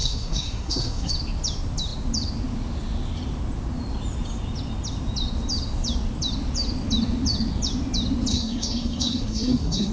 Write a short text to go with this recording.
awake of the city. this is a general soundscape of every awake, no surprise: birds.